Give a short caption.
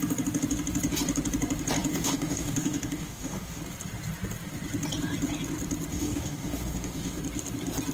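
Three-armed fidget spinner spinning flat on a wooden desk: a steady low whir with a fine rapid flutter and a few light clicks.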